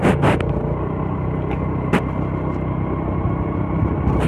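A small vehicle's engine runs steadily with road noise while riding, broken by several short sharp knocks.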